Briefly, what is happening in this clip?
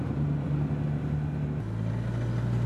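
Side-by-side utility vehicle's engine running as it drives, with driving noise.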